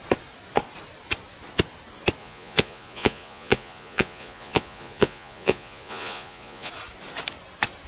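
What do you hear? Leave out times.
Wooden pestle pounding sliced lemongrass, garlic and spice in a mortar.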